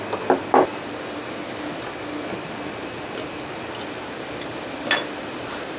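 Scattered small clicks and knocks of a plaster mold being pried open by hand around a freshly cast wax piece. The loudest is a sharp knock about half a second in, with another around four and a half seconds in and a few light ticks near the end.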